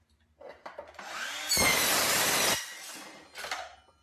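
Hilti SCM 22A cordless cold-cut circular saw spinning up and cutting through a steel C stud in about one second, a loud rasping cut with a high metallic whine, then winding down as the blade stops.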